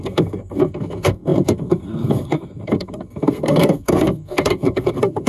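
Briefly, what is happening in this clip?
Repeated sharp plastic clicks and knocks as the Toyota Tundra's cabin air filter access cover is pushed and worked into its slot behind the glovebox. It will not seat because it is being pushed too hard.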